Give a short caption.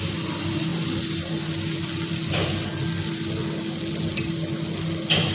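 Pancake batter sizzling steadily in a hot nonstick pan as it is poured from a plastic measuring cup, with about three short clicks.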